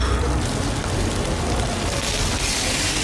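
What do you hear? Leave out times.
Okonomiyaki sizzling on a hot teppan griddle: a steady frying hiss, with a few sharp clicks of utensils against the griddle.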